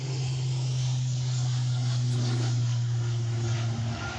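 Twin-turboprop regional airliner's engines and propellers at high power on the runway: a loud, steady low drone that swells about half a second in and eases near the end.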